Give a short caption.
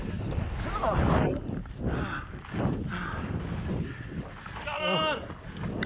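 Wind buffeting a helmet-mounted action-camera microphone while a mountain bike descends a rough dirt trail at speed. The tyres rumble over rocks and roots, and the bike rattles with frequent knocks from the bumps.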